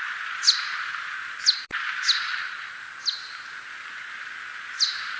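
Echolocation calls of a whiskered bat of the genus Myotis (대륙쇠큰수염박쥐), recorded so that they can be heard. There are five short, sharply downward-sweeping chirps at uneven intervals over a steady hiss.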